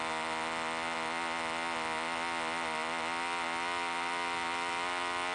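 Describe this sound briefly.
1945 Rocket Victor 7.37 cc spark-ignition model engine swinging a 13x6 wooden propeller.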